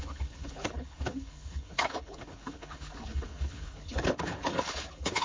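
Dishes being hand-washed at a kitchen sink: plates and bowls clinking and clattering in a few sharp knocks, the busiest just past the middle, over a steady low rumble.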